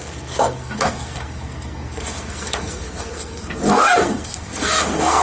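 A few light knocks from handling the bag, then the zipper on a soft-sided RaceCase RC car bag's end door being pulled closed in two strokes, the louder one about three and a half seconds in.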